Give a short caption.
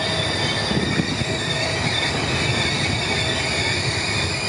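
Intercity passenger coaches rolling past on a curved track, their wheels squealing in several high steady tones over a continuous rumble.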